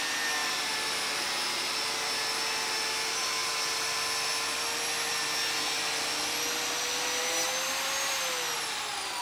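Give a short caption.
Einhell TC-BJ 900 biscuit joiner running while it cuts a groove along a wooden board, with a shop vacuum drawing dust from it through a hose.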